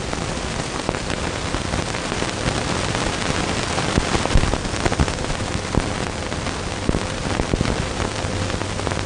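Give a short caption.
Old-film crackle: a steady hiss with scattered clicks and pops.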